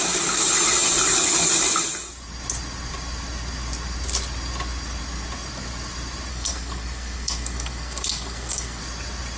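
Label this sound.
water tap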